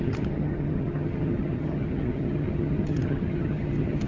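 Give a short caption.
Jet airliner cabin noise in flight: a steady, loud low rumble of the turbofan engines and airflow over the fuselage, with a few faint clicks.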